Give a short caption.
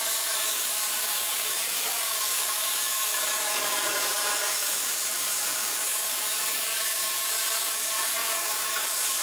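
CNC plasma torch on a tube processor cutting square steel tube.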